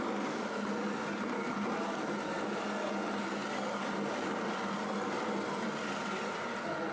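A machine running steadily, a constant whirring hum with no breaks.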